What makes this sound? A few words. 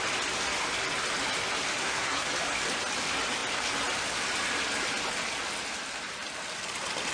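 pouring water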